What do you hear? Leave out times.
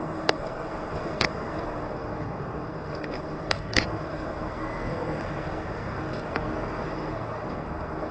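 Steady road traffic noise with scattered sharp clicks and knocks.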